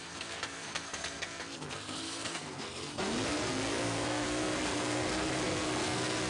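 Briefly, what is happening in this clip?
Modified V8 burnout cars, a Holden Torana and a supercharged Holden Commodore wagon, revving hard with their rear tyres spinning in smoke, in a string of short clips.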